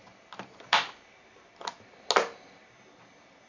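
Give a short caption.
Hands working the catches and lid of a portable record player's case: a few sharp clicks and knocks.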